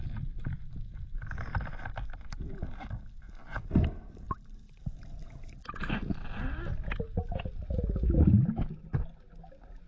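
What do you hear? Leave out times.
Water gurgling and sloshing around an action camera moving at and below the sea surface while snorkelling, with a steady low rumble and irregular splashes and bubbling throughout.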